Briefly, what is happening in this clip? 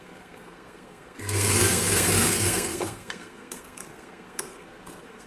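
Industrial sewing machine stitching in two short runs.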